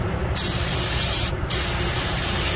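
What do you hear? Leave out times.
Aerosol can of brake cleaner spraying onto an engine's timing-belt area.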